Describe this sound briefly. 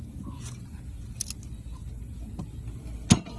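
Meat cleaver knocking on a wooden chopping block while cutting garlic: a few light knocks.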